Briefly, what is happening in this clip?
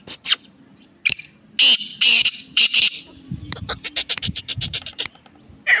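Black francolin calls: a string of short, harsh, grating notes.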